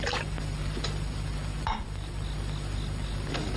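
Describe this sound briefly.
Scattered light knocks and clatter of household items being handled.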